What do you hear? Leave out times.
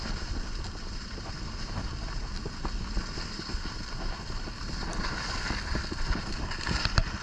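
Skis sliding and scraping over packed snow in a steady hiss, with wind buffeting the microphone as a low rumble.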